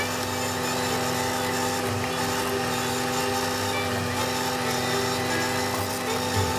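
Valtra A93 tractor's diesel engine running at a steady speed, driving a rear-mounted Agrimaster KP2600 flail mower through tall grass, with a constant pitched hum from the engine and driveline.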